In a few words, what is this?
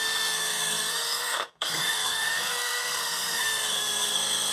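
cordless drill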